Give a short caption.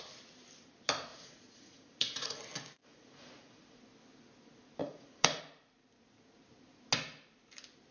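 A plastic spatula creams butter and sugar in a plastic mixing bowl, with repeated scraping and squishing strokes.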